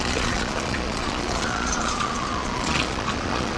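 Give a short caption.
Hot brine of water, vinegar and salt being poured from a glass measuring cup through a stainless steel canning funnel into a glass jar of pickles: a steady trickle of liquid.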